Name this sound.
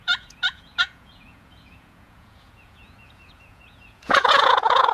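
wild turkey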